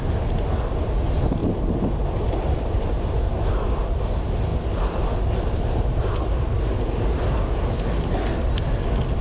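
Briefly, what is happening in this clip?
Steady wind rush buffeting a GoPro action camera's microphone on a moving gravel bike, heavy in the low rumble, with a few faint ticks scattered through it.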